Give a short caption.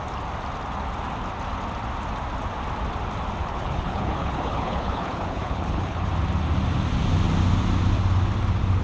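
Brook water running through a small waterfall, a steady rushing hiss.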